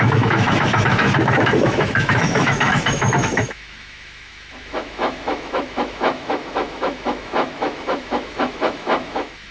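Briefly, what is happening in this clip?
Steam locomotive puffing.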